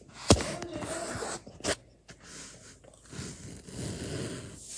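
A hand rubbing and scratching through a small dog's fur and fleece blanket close to the microphone: scratchy rustling in two spells, with a sharp knock about half a second in and a smaller one near two seconds.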